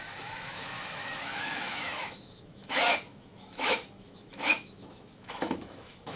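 Cordless drill-driver driving screws into the wooden chine of a boat hull: a steady motor whine for about two and a half seconds, then four short trigger bursts as screws are run home.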